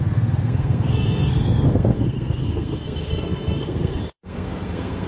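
Riding pillion on a motorcycle through town traffic: a steady low rumble of the bike and the road, with thin high tones from the traffic in the middle. The sound cuts out abruptly about three and a half seconds in and resumes as steady street noise.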